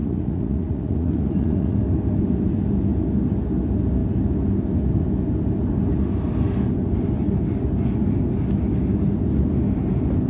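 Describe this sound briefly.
Inside a Sydney Trains Waratah A-set electric train pulling out of a station.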